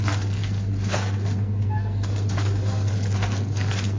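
Rustling and crinkling of plastic packaging being handled, in several short bursts, over a steady low hum. A faint short beep comes about two seconds in.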